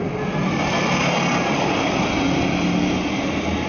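A motor vehicle's engine running out of view, its noise swelling about a second in and then slowly fading.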